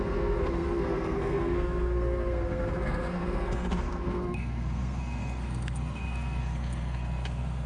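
Skid steer's diesel engine working under load with a steady hydraulic whine. A little over halfway through the sound changes abruptly to a lower steady engine drone with a reversing alarm beeping repeatedly.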